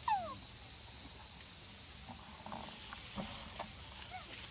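Steady high-pitched drone of insects in the surrounding vegetation. A short squeak falls in pitch about a third of a second in, and a few soft short sounds and a sharper one near the end are heard.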